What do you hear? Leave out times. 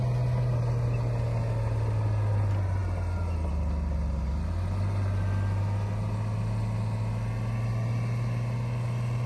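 Heavy diesel engine of earthmoving machinery running loudly. Its pitch dips and recovers several times.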